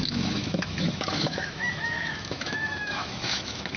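A rooster crows once, one long call of about a second and a half. Sharp metallic clicks of hand tools working on an engine's clutch assembly come before and after it.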